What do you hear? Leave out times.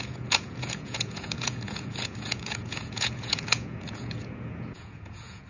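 Stickerless plastic 3x3 Rubik's-type cube being turned by hand.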